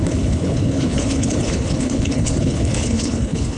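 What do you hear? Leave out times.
Bicycle tyres rolling over a paved trail scattered with dry fallen leaves, with a low rumble, wind on the microphone and small crackles and clicks.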